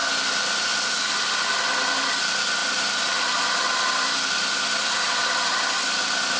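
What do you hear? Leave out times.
Coote 72-inch belt grinder running steadily with a 60-grit belt, a hardened steel knife blade held against the belt at the contact wheel to grind a line along its back.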